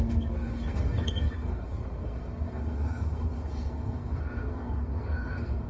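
City bus driving along, heard from inside the cabin: a steady low rumble of engine, drivetrain and road with a constant hum over it.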